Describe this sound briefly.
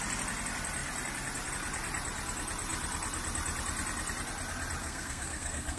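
Small pickup truck's engine idling steadily close by, a low even throb.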